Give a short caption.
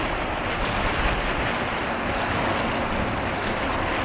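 Wind buffeting the microphone in gusts over a steady wash of sea and water noise.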